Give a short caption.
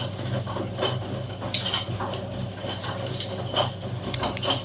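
LG 1409TDS6 direct-drive front-loading washing machine tumbling a load: irregular knocks of laundry dropping in the drum over a steady low hum.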